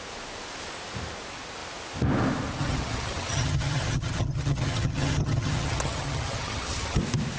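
Handling noise on the ambo microphone as a book is set down and arranged on the lectern: a thump about two seconds in, a low rumble for about two seconds from about three and a half seconds in, and another thump near the end, over a steady hiss.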